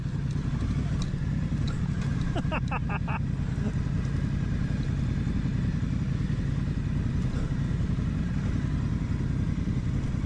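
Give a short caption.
Honda Africa Twin's parallel-twin engine running at low speed on a rocky off-road descent, mixed with steady wind and tyre noise on the helmet camera.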